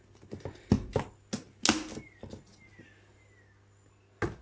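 Clicks and knocks of a clear plastic box and its lid being handled, several in quick succession, with a faint short squeak of plastic after them and one sharper knock near the end.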